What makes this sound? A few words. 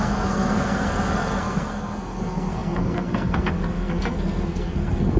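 excavator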